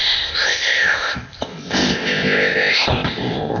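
Bristle brush scrubbing oil paint across a stretched canvas in a few back-and-forth strokes, each a short dry hiss with brief pauses between, and a soft thump near the end.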